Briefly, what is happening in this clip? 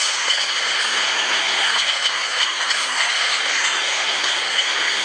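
Glass bottle washing machine and its conveyor running: a continuous mechanical din with a steady high whine, and glass bottles clinking as they move along the line.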